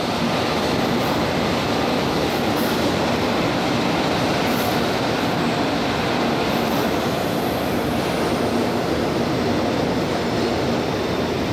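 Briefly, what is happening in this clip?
São Paulo Metro trains running through the station: a continuous rumble and rush of wheels on rails.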